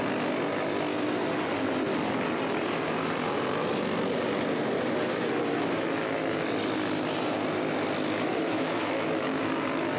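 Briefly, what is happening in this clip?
Several racing karts' small engines running hard around a dirt oval, making a continuous high-revving drone that rises and falls slightly as karts pass.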